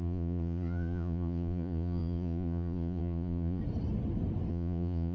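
Steady, loud low rush of jet engine and airflow noise heard inside an airliner's cabin at a window seat beside the engine, during the low-altitude final approach to landing.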